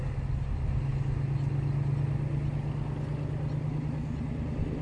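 SRT Alsthom diesel-electric locomotive passing at the head of a passenger train. Its engine runs with a steady low drone over a rumble.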